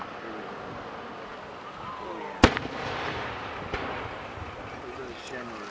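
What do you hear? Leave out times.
Aerial fireworks shells bursting.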